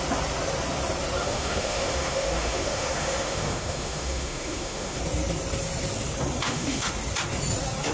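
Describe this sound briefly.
Gravity-feed spray gun hissing steadily as compressed air atomises paint onto a truck's bodywork, with a faint steady tone underneath.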